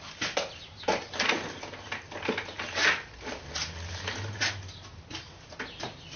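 Irregular clicks, clinks and knocks of hand tools and parts being handled, over a low steady hum.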